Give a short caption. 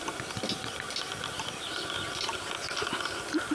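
Camera shutter clicks, single ones and quick bursts of several in a row.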